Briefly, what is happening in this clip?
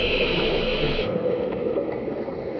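A scuba diver breathing through a regulator underwater.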